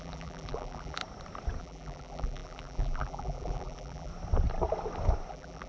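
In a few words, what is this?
kayak on water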